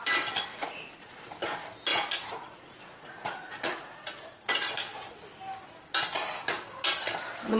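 Steel ladle stirring kidney beans in a stainless-steel pot, scraping and clinking against the metal sides in about a dozen irregular strokes, over a faint sizzle from the hot pot.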